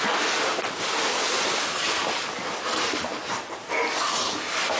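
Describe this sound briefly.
Two dogs play-fighting around a fabric pet tunnel, one inside it.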